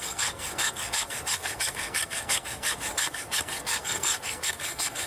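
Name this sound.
knife scraping wood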